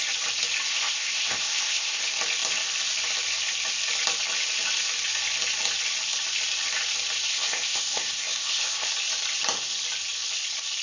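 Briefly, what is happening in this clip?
Cooking oil heating in an iron kadai, sizzling with a steady hiss and scattered small crackles, as it gets hot for frying.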